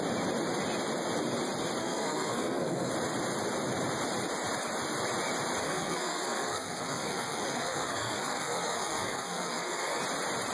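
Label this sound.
rain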